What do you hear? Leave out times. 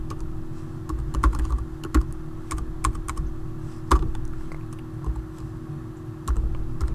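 Typing on a computer keyboard: slow, irregular keystrokes, with a steady low hum underneath.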